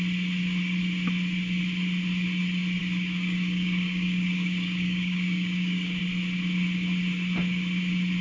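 A steady low hum with an even hiss above it, and two faint ticks, one about a second in and one near the end.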